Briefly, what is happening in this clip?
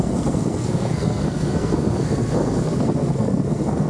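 2020 Honda CB300R's single-cylinder engine running steadily at low riding speed.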